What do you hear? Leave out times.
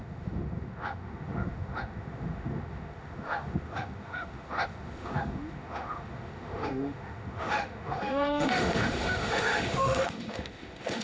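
Flock of Canada geese honking overhead, the calls growing louder and denser.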